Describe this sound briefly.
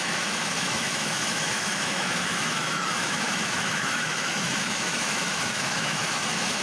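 Eurocopter EC135 T2+ helicopter running on the ground, its twin turbine engines giving a steady whine over a broad rushing noise.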